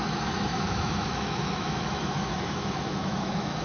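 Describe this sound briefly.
Small turbine engine of a radio-controlled jet fighter in flight.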